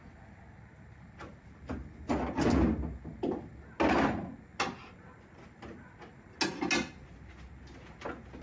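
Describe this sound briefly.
Knocks and clatter of hand tools and small fittings being handled on the floor of a Jeep's rear tub, as washers and nuts go onto the fuel cell's bulkhead fittings.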